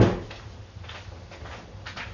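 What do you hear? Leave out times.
Kitchen worktop handling noises.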